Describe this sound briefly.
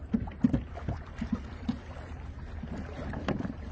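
Small fishing boat moving through calm lake water, water splashing and sloshing at the hull, with wind buffeting the microphone.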